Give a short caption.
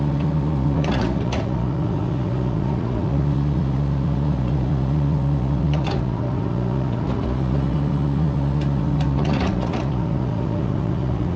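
Mini excavator engine running steadily under hydraulic work.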